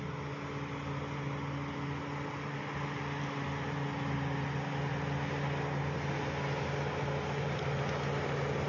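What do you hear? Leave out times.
Crawler bulldozer's diesel engine working close by as the machine pushes wet soil, a loud, steady, deep drone.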